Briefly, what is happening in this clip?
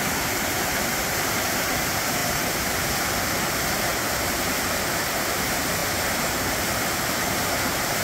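Waterfall rushing: an even, unbroken noise of falling water that holds at one level.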